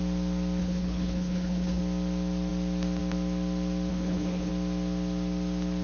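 Steady electrical mains hum and buzz with faint hiss on a VHS tape transfer, with two faint clicks about three seconds in.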